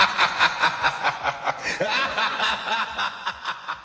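A person laughing, a rapid run of 'ha' bursts about five a second that tapers off and fades toward the end.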